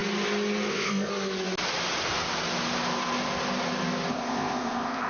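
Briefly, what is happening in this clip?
Race car engines at high revs climbing a hillclimb course.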